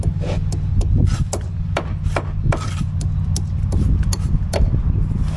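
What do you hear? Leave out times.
Steel trowels scraping and tapping mortar and concrete blocks: irregular scrapes and sharp clicks throughout, over a steady low machine hum.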